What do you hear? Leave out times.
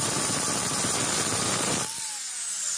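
Small angle grinder grinding a steel lawnmower blade clamped in a vise, taking metal off the heavy side to balance it.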